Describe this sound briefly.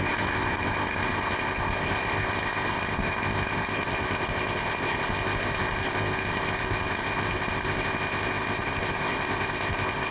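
Kubota tractor's diesel engine running steadily while it drives and pulls a rotary cutter (bush hog) through the grass; one even, unbroken engine-and-blade sound with no change in speed.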